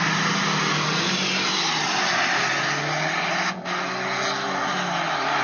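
Two cars launching from a standing start and accelerating hard, their engines held at high revs and rising and falling in pitch through the gears, over a loud, steady rush of noise. There is a brief sharp drop in level a little under four seconds in.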